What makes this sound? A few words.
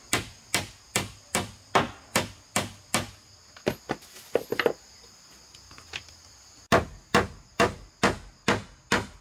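tool strikes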